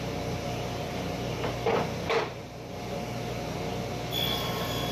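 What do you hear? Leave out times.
Workshop machinery running with a steady low hum.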